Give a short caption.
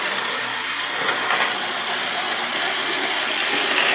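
O gauge model trolley running on three-rail track.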